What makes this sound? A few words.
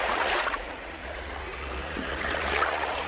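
ocean waves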